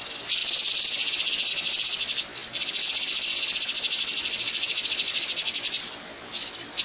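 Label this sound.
buzzing trill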